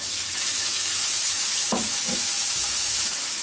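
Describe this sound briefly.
Sliced pork frying in a hot nonstick pan with no added oil. It starts with a few light clinks.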